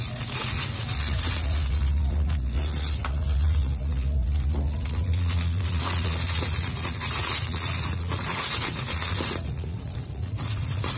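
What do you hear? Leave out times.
Black plastic parcel wrap and packing tape crinkling, rustling and tearing as the parcel is cut and pulled open with scissors, in uneven bursts. A single sharp click comes late on.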